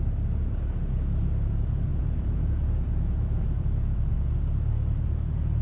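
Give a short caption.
Off-road 4x4's engine running steadily while the vehicle is driven, a low drone with road noise.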